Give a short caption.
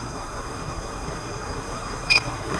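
Tricopter's electric motors and propellers humming overhead, the pitch rising and falling several times as the throttle is worked to bring it down.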